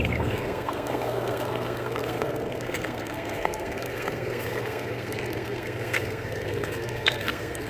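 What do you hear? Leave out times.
Steady rush and trickle of water in a swimming pool.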